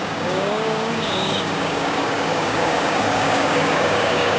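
Heavy rain pouring down in a loud, steady hiss. Under it runs a fainter droning tone that rises in pitch about half a second in, then holds steady.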